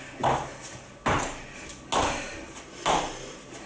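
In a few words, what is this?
taps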